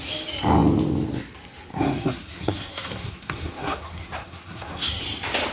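Two young dogs play-fighting, giving a few short growling and whining vocal sounds, the loudest about half a second in and another about two seconds in.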